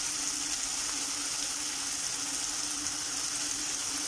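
Onion, Scotch bonnet and bell pepper frying in oil in a non-stick pan: a steady, quiet sizzle.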